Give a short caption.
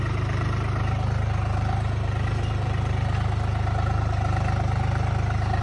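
Tractor diesel engine running at a steady speed, heard from the driver's seat.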